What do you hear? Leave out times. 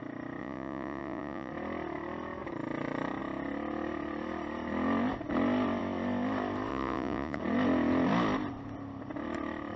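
Suzuki Z400's single-cylinder four-stroke engine running at easy, varying throttle on a dirt trail ride.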